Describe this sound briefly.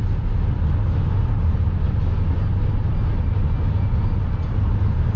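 Steady low rumble of tyre and engine noise inside a moving car's cabin.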